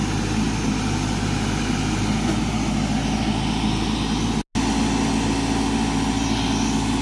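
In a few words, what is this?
backhoe engine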